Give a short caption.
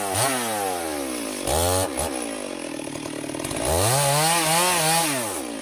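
Stihl 382 two-stroke chainsaw revving up and cutting through a sengon log.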